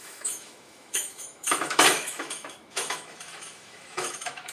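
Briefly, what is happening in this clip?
Scattered metallic clinks and rattles of hand wrenches and a steel tool-cart drawer being handled.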